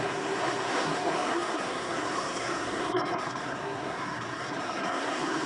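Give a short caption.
Hoover Elite 350 upright vacuum with an upgraded 7-amp motor running steadily while being pushed over a rug. Its single-row bristle brush roll is working the carpet pile.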